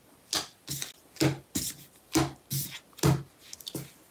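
A deck of oracle cards shuffled by hand: a crisp slap of cards about once a second, four times, with softer taps between, then a few faint ticks near the end.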